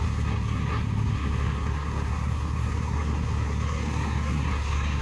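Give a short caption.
Skid loader's engine running steadily at a constant speed, with a few brief knocks and clanks now and then.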